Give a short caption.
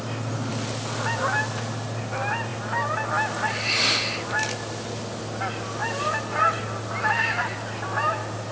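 A flock of geese honking.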